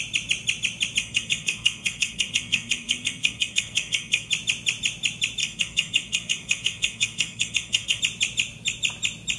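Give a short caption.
Guinea pig chirping, a rare vocalization.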